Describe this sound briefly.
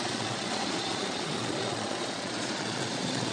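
N gauge model diesel locomotives running on model track: a steady whirring of the small electric motors with the rumble of metal wheels on the rails.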